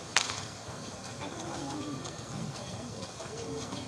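One sharp whip crack about a third of a second in, the loudest sound here, over faint, distant crowd voices and light ticking.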